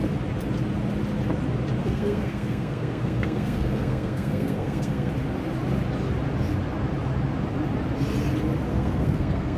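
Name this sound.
subway train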